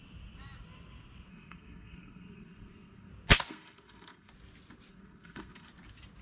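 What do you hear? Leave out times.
Mini Striker RD pistol crossbow firing.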